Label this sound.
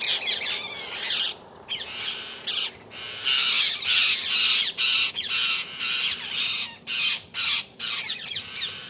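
parakeet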